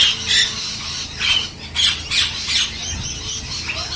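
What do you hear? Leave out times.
Slaty-headed parakeets calling at a water bath: a busy, continuous stream of short, shrill squawks and chirps.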